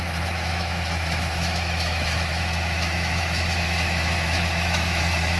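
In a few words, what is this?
tractor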